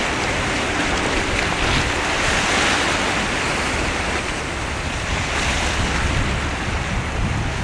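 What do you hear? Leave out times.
Water washing and wind buffeting the microphone.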